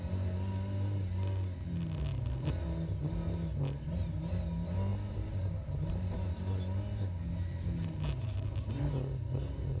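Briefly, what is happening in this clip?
Competition car engine revving hard.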